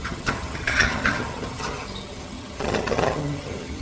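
A few faint clicks and rattles of a wire birdcage being handled.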